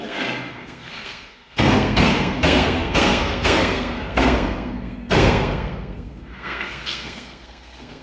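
A run of about seven loud knocks, roughly half a second apart, on a metal window frame being worked in its wall opening, each ringing on in the bare room.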